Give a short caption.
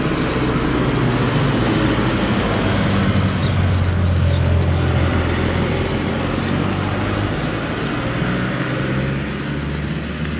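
RC scale rock crawler's electric motor and geared drivetrain whirring steadily under load as it crawls up a steep rocky slope.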